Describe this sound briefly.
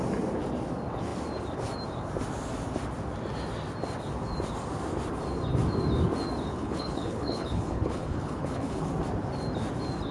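A small songbird singing in short runs of quick, high chirps, repeated several times, over a steady low rumble of street noise.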